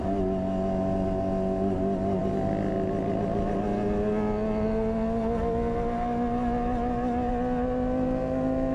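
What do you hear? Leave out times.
Kawasaki Ninja ZX-25R's inline-four engine running at high revs through an SC Project aftermarket exhaust, its pitch climbing slowly and steadily under throttle.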